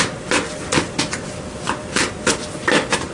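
A deck of tarot cards being shuffled by hand: a string of irregular short clicks and taps, about three a second, as small packets of cards are lifted and dropped back onto the deck.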